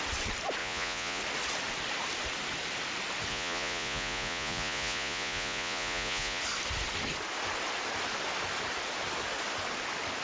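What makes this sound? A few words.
stream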